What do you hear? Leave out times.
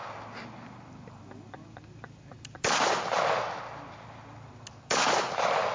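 CZ82 pistol firing 9×18mm Makarov in slow aimed fire.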